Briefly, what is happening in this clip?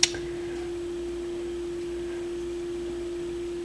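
A steady pure tone of middling pitch holds unbroken.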